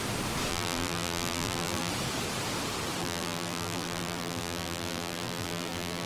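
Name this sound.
noise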